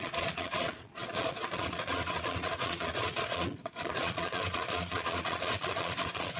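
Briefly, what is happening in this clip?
Carrot rubbed fast back and forth over a flat stainless-steel hand grater: a dense run of scraping strokes, broken by a few short pauses.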